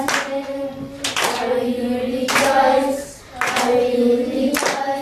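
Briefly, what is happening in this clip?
A children's choir singing a hymn together, clapping their hands on a steady beat.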